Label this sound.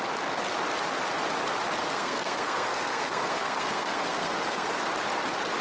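crowd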